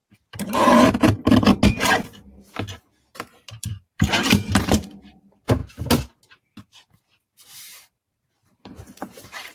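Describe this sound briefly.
A paper trimmer cutting a strip off a cardstock panel.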